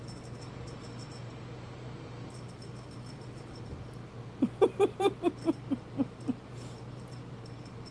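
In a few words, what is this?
dog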